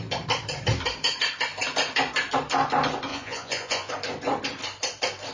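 A fork beating raw eggs in a ceramic plate, clicking rapidly and steadily against the plate at about six or seven strokes a second.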